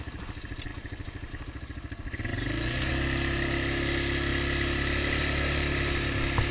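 Small ATV's engine idling, then revving up about two and a half seconds in and holding a steady, higher speed as the throttle is opened.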